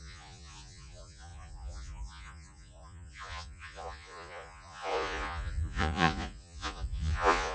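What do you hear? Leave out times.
Shallow water sloshing and splashing as a person wades and gropes in it by hand.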